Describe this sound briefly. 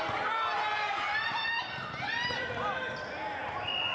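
Spectators shouting and cheering in an echoing gymnasium while a basketball is dribbled on the hardwood court.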